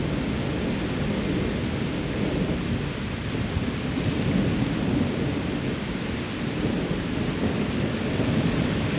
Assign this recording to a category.
Sound effects > Natural elements and explosions